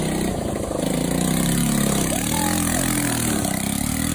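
Small scooter engine running, its pitch rising and falling as the throttle is worked.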